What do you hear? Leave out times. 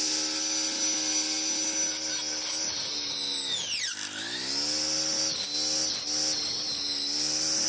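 Stihl FS 131 brushcutter with a saw blade attachment running at high revs, its pitch dipping briefly several times as the blade cuts into brush.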